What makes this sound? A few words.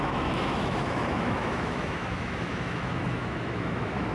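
road traffic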